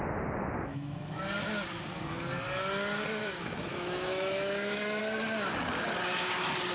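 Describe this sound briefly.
Mitsubishi Lancer Evolution IX's turbocharged 4G63 four-cylinder at full throttle down a drag strip: the revs climb and drop sharply with each quick sequential-gearbox upshift, about four shifts in all.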